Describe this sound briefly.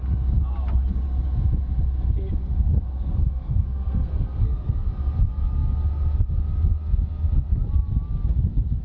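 Cabin noise inside a moving vintage Volkswagen split-window bus: a steady low road rumble with frequent body rattles.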